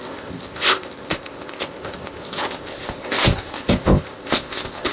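Jigging reel being cranked as the metal jig is wound up to the boat, with light clicks and scrapes and a few sharp knocks and thumps about three and a half to four seconds in, over a faint steady hum.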